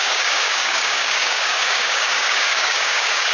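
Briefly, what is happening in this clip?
Rocky stream rushing and splashing over boulders: a steady, even rush of water.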